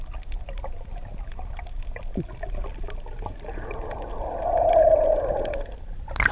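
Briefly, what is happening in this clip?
Muffled underwater sound picked up by a GoPro HERO3 in its waterproof housing: a low rumble with scattered faint clicks and a louder bubbling stretch late on.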